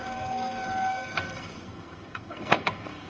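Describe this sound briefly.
Technics SL-PG300 CD player mechanism.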